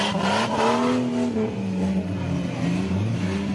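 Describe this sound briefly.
Off-road buggy engines revving hard through deep mud, the pitch repeatedly rising and falling as the throttle is worked.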